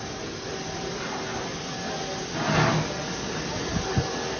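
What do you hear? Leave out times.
Steam locomotive standing at rest, hissing steam steadily, with several short louder gusts of hiss.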